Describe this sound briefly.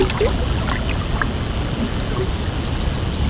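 Electric trolling motor humming steadily.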